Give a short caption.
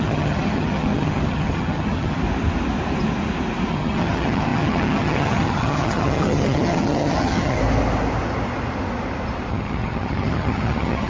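Electric commuter train running past on the tracks, giving a steady rumble of wheels and running gear.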